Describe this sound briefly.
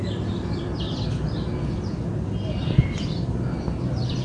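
A flock of parakeets (cotorras) chattering with many quick, short chirping calls over a steady low background rumble.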